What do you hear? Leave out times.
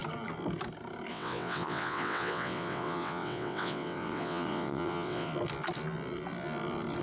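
Oars worked in a small wooden boat.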